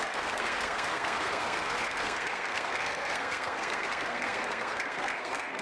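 An audience applauding, a loud, steady mass of clapping that dies away near the end.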